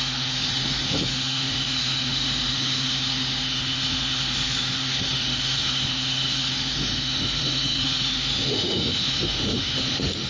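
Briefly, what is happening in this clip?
Ursus 914 tractor's diesel engine running steadily under load while it pulls a slurry tanker spreading slurry.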